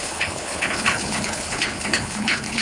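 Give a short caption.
Water gushing under pump pressure out of a chemical tanker's discharge pipeline outlet and splashing onto wet ground, flushing the line clean.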